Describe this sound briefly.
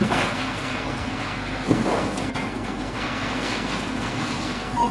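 Supermarket checkout counter: a steady mechanical hum under the rustle of cloth and mesh produce bags and groceries being handled on the steel conveyor.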